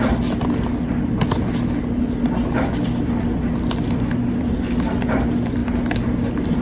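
Scissors snipping through a salmon roe skein, with soft clicks and squishes about once a second, over a steady low hum.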